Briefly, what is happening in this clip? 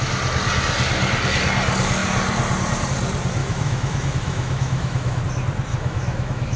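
A vehicle's engine running steadily: a low hum with road noise.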